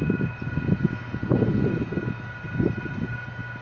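Gusts of wind buffeting the microphone in uneven low rumbles that ease off toward the end, over several faint steady high-pitched tones.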